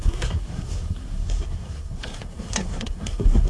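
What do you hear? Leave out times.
Handling noises: a plastic bag rustling and things being knocked and set down in a car trunk.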